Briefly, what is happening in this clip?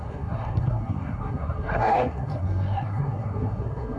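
Scattered distant shouts and calls from players and spectators across a soccer field.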